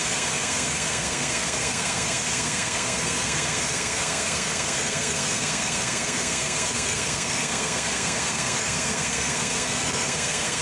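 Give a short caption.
Steady mechanical hum and hiss with a couple of faint constant tones over it, not changing in level.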